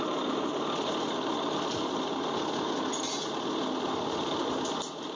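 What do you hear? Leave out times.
Electric rebar cutting machine running steadily, its motor and gear drive making a continuous mechanical drone, with a few sharp metallic clanks of steel reinforcing bars at the cutter.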